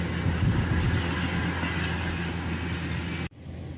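Kubota DC-105 rice combine harvester running steadily as it cuts through the crop, a constant diesel drone with a low hum. The sound cuts off abruptly about three and a half seconds in, leaving only faint, even outdoor noise.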